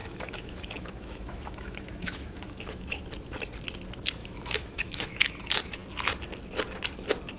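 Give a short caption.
Close-up eating sounds.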